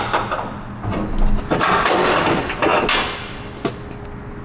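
Scraping and rustling with a few sharp clicks and knocks, from hand work under a truck. The loudest scrape comes about one and a half seconds in.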